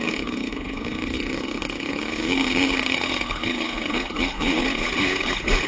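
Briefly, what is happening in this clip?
Dirt bike engines revving.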